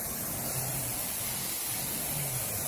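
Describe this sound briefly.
Carpet extraction wand drawing water and air up through the carpet with a steady, high-pitched rush of suction.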